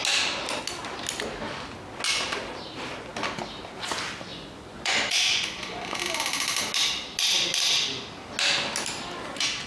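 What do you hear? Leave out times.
Socket ratchet clicking in runs of quick metallic clicks with short pauses between, as cylinder head bolts are turned a further 90 degrees in the angle-tightening stage.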